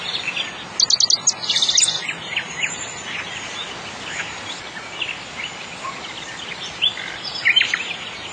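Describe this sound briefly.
Birds singing.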